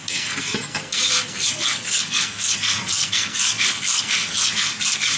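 Steel spatula scraping and stirring thick wheat halwa around a pan in quick, even strokes, several a second. The halwa is thickening and is kept moving so it does not stick to the bottom.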